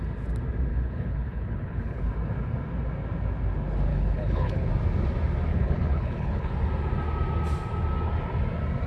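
A steady low rumble of background noise, with a faint high whine coming in over the last couple of seconds and a few faint clicks.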